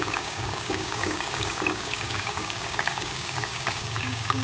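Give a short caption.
French beans deep-frying in hot oil in a steel pot: a steady bubbling sizzle full of small crackles. This is the beans' pre-fry, before they are stir-fried.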